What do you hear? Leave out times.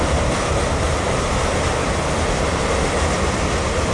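Freight cars of a Norfolk Southern mixed freight train rolling past: a steady rumble of steel wheels on the rails, heaviest in the low end.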